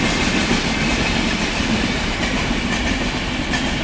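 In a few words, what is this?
train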